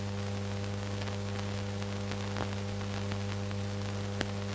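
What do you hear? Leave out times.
Steady electrical mains hum with hiss and scattered clicks and pops, the noise floor of an old film transfer with no recorded sound. No train sound is heard.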